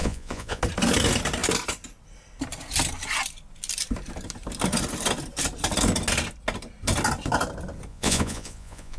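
Metal pots, pans, lids and utensils clattering and knocking as they are lifted out of a stainless steel carousel cupboard and dropped into a plastic storage crate, in an irregular run of clanks and rattles. Near the end a louder, steady ringing tone sets in.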